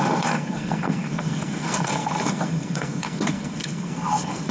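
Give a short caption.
Metal sockets and tools clinking and knocking in a tray of sockets as they are picked through, a string of irregular sharp clicks.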